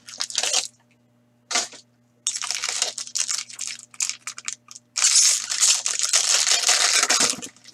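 Trading-card packaging being torn open by hand: a small card box and then a foil pack wrapper crinkling and tearing. It comes in short rustling bursts with brief pauses, and the longest, loudest crinkling comes in the second half.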